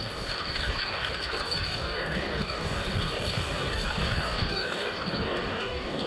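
Baitrunner spinning reel being cranked to reel in a hooked striped bass, over wind buffeting the microphone, with a sharp click near the end.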